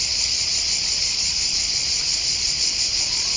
Jelsa, Hrvatska - Graveyard soundscape
Sounds of crickets, distant boat engines and people on the distatn beach. Sounds recordend on the graveyard with Zoom h4n.